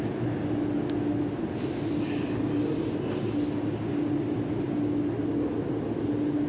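R179 subway car standing in the station, its onboard equipment giving off a steady hum with a low tone that comes and goes.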